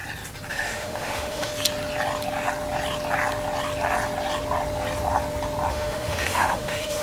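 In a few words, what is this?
stirring sauce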